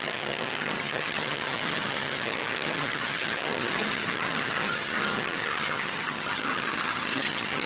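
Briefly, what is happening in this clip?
Heavy diesel engines of a tipper truck and a crawler excavator running steadily, with light rattling and clicks through it.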